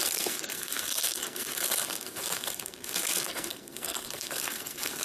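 Plastic bubble wrap crinkling and rustling in irregular bursts, with sharp crackles, as hands press on it and pull at it to peel a wrapped package open.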